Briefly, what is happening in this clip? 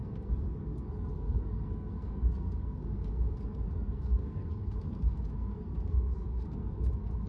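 Cabin noise of a Boeing 737 MAX 8 taxiing, heard from a seat beside the wing.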